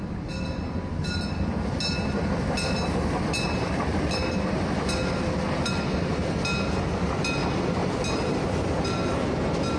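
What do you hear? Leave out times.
Diesel-hauled train with a rail crane on its wagons rolling past on the tracks: a steady rumble of wheels and engine.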